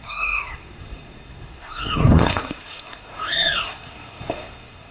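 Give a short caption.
Newborn kitten mewing.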